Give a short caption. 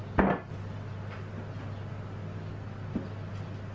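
Wooden knocks as a glued spindle is set into a drilled cot rail.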